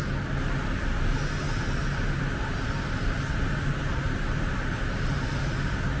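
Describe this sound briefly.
A steady low mechanical hum or drone.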